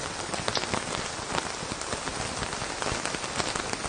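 Steady rain falling: an even hiss made of many small drops striking.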